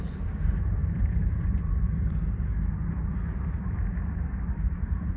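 Low, gusty rumble of wind buffeting the microphone, with no clear pitch and a faint hiss above it.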